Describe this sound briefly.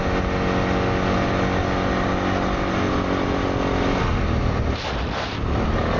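ATV engine running steadily under way.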